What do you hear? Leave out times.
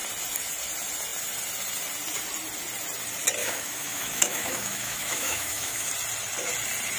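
Vegetables sizzling steadily in hot oil in a metal pan.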